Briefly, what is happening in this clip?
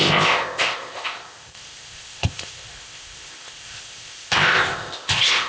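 A steel barrel being set back over a burning stump with a few heavy hollow knocks.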